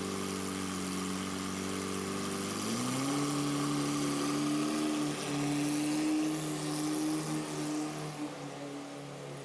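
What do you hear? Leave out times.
Lamborghini Murciélago LP670-4 SV's V12 through an iPE Innotech exhaust starting up.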